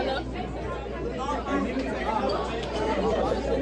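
Chatter of several young people talking at once, overlapping voices with no single clear speaker.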